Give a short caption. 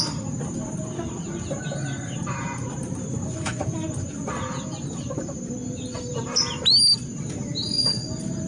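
Canary fluttering and hopping about its cage.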